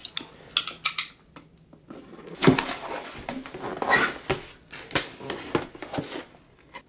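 Cardboard box being handled and opened, with irregular knocks, scrapes and rustling as the contents and a paper manual are pulled out; it dies away near the end.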